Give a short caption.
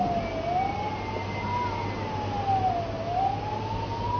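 Wailing siren.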